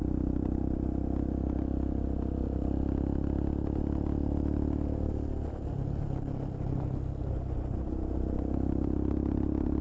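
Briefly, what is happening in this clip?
Royal Enfield Himalayan's single-cylinder engine running loud through a Red Rooster aftermarket exhaust with its dB killer removed, under way on the road. Its note shifts several times as the throttle changes.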